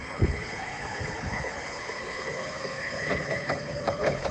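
Hangcha CPDS16J 48-volt three-wheel electric forklift driving across brick paving: its electric drive whines steadily, with a thump shortly after the start and a run of rattling clicks over the second half.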